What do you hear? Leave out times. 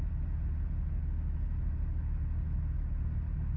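Steady low drone of a heavy truck's diesel engine and road noise heard from inside the cab of a Kenworth W900L while it drives.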